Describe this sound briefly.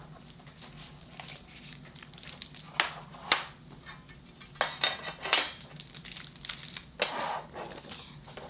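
Handling of a metal trading-card tin and its cards: irregular clinks, taps and short scrapes, bunched in clusters, over a steady low hum.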